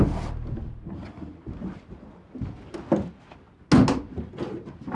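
Thuds and knocks on wooden attic floorboards as people climb up through a floor hatch, irregular, with the heaviest thump about four seconds in.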